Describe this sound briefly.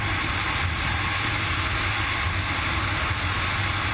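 Freefall wind rushing over a helmet camera's microphone during a wingsuit flight, a loud, steady rush.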